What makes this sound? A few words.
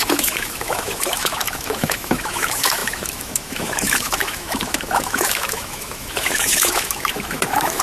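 kayak paddle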